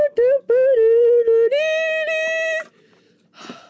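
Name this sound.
singing voice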